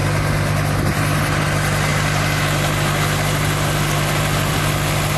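Small helicopter idling on the ground: a steady engine hum with the rotor turning.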